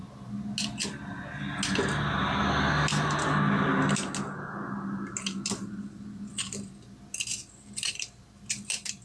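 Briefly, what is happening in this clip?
Utility knife blade cutting into a bar of soap: a run of sharp crackling clicks as pieces snap away, with stretches of a softer scraping shave in between.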